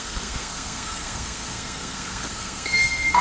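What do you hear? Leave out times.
Steady low outdoor rumble.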